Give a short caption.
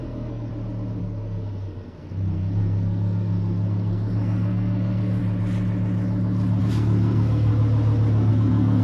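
Lamborghini Gallardo's 5.2 FSI V10 cranking briefly.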